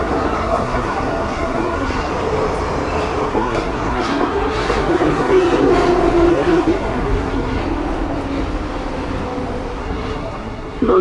Budapest, Metro - Drive to the airport
The metro is driving into the station, entering the metro, the ride from Deak Ferenc Ter to the last station in the direction to the airport. Tascam DR-100, recorded with the build in microphone.